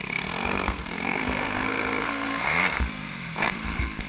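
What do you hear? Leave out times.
Motocross bike engine heard on board while riding, its pitch repeatedly rising and falling as the throttle opens and closes, with wind buffeting the microphone.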